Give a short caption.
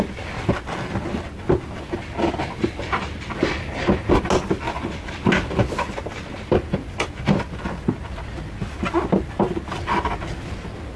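Scattered hard plastic clicks and knocks as the red plastic top cover of a Bosch Powermax vacuum cleaner is handled and fitted back onto its body.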